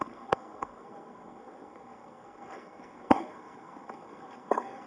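Tennis ball bounced lightly on the court three times, about a third of a second apart, before a serve. About three seconds in comes a loud racket-on-ball strike, and a second strike follows about a second and a half later as the ball is hit back.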